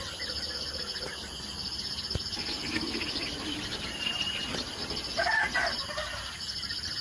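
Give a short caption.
Insects chirping in repeated pulsing trills, with an occasional bird call.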